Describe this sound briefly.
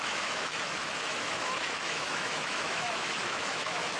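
Water from the Tyler Davidson Fountain's bronze jets and spouts falling and splashing steadily into its basin.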